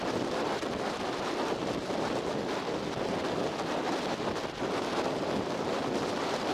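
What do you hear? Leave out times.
Steady rush of wind buffeting the microphone and water rushing past a RIB speedboat running at speed, with no distinct engine note standing out.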